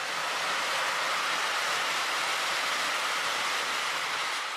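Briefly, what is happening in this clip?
KiHa 261 series diesel express train passing at speed.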